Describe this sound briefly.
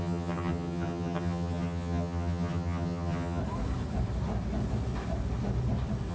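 Small steam locomotive hauling its train, heard from the open car just behind it.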